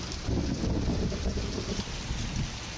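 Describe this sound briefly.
Heavy monsoon rain pouring steadily, an even hiss of rain falling on surfaces.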